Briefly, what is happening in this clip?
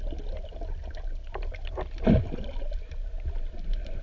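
Underwater sound picked up by a camera in a waterproof housing: a steady low rumble of moving water.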